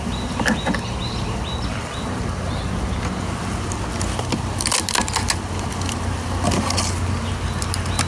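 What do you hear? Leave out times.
Honey bees humming steadily in a screened package, with sharp metallic clicks and knocks as a tool works at the package's wooden lid and feeder can.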